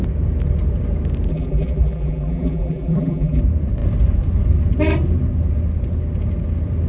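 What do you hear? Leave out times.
Car driving on a city road: steady low rumble of engine and road noise.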